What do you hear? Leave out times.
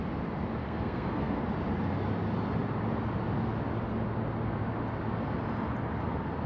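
Steady rumble of road traffic and a freight train on the tracks below.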